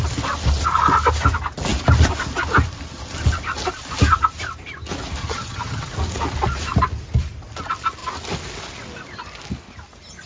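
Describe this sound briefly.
A flock of chickens clucking continuously, with scattered sharp knocks among the calls.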